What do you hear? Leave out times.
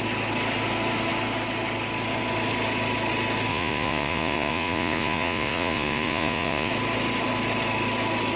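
John Deere lawn tractor engine running steadily under way.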